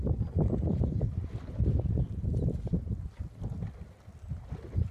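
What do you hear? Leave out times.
Wind buffeting the microphone: an uneven low rumble that swells and drops.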